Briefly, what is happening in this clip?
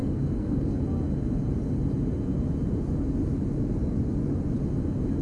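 Steady cabin roar of an Airbus A330-200 on final approach, its engines and the airflow heard through the fuselage beside the wing.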